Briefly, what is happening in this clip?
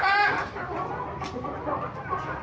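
Hens calling.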